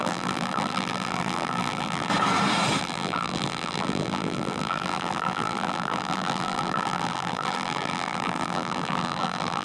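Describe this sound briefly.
Steam-hauled passenger train running past and away: the steady rumble and hiss of the carriages, with many sharp clicks of wheels over the rail joints, growing gradually quieter.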